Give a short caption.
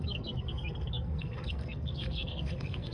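A brood of baby chicks and ducklings peeping, with quick runs of short, high chirps that keep coming from many birds at once.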